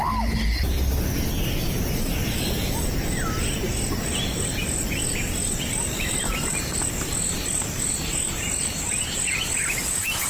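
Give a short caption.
Bush ambience.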